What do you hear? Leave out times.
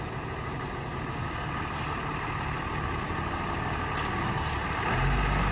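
High-clearance high-water rescue truck driving past on a wet road.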